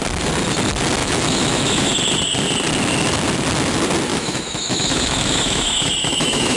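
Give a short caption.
Fireworks display at close range.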